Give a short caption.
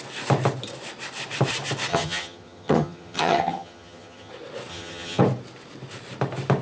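A brush scrubbing a Briggs & Stratton lawn mower cylinder head in a tub of foamy degreaser, with rubbing and scraping on the metal. A few sharp knocks break it up.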